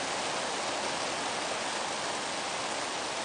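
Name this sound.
rain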